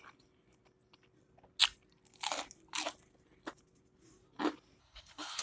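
Close-up chewing of crunchy battered fried food: a handful of separate crunches with quiet chewing between them, the sharpest about one and a half seconds in, and a soft hissy rustle near the end.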